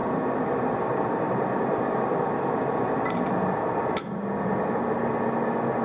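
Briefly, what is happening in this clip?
Steady mechanical running noise.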